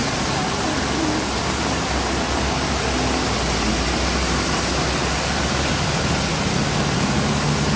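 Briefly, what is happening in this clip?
Muddy floodwater rushing across a road, a loud, steady rush of water.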